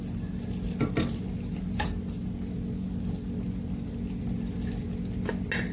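Wooden spatula pushing fried eggplant pieces off a plate into a pot of simmering curry: a few soft taps and scrapes, over a faint simmer and a low steady hum.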